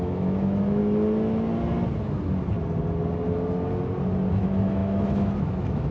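Mitsubishi Lancer Evo VI Tommi Mäkinen Edition's turbocharged 2.0-litre four-cylinder pulling hard under acceleration, heard inside the cabin. The engine note climbs steadily, breaks about one and a half seconds in, then climbs again.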